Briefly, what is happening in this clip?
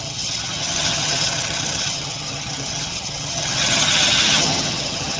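Off-road 4x4 vehicle engine running.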